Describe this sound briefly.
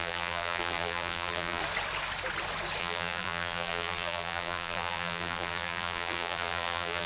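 Steady rush and splash of shallow stream water, with water swishing around legs as someone wades upstream through it.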